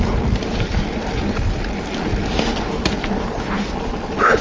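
Scott Spark RC mountain bike rolling down a rough trail: a steady rumble and rattle of tyres and frame, with wind on the microphone. About four seconds in, a brief squeak is followed by a sharp knock.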